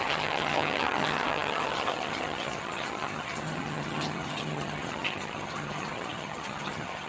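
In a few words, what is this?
rain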